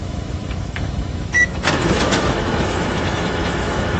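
Office photocopier: a short beep about one and a half seconds in, then a click and the machine running with a steady mechanical hum.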